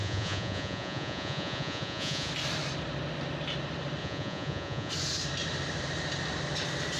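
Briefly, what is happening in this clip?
Steady low mechanical hum under a noisy hiss, with scattered light knocks and clicks.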